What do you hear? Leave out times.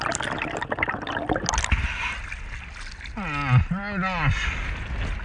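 Underwater sound picked up by a diver's camera.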